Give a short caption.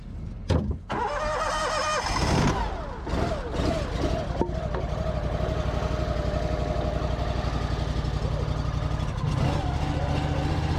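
A pickup truck's engine idling steadily, with a few sharp clunks and clicks.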